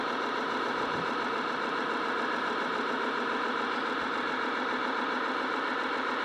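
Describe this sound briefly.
Radio-controlled model truck running, heard from on board: a steady, unchanging engine-like drone.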